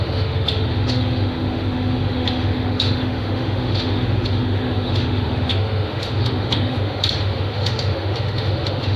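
A steady low mechanical hum with a couple of held tones above it, under scattered small clicks and ticks that come irregularly.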